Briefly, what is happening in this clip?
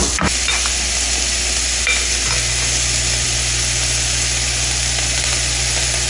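Vegetables sizzling in oil in a non-stick frying pan, stirred with a wooden spatula that knocks and scrapes against the pan many times.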